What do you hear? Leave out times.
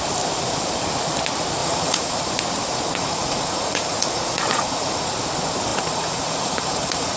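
Wood campfire crackling.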